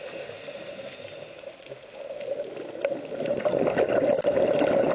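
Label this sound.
scuba bubbles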